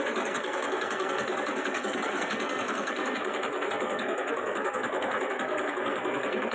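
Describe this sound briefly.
Tractor's diesel engine idling.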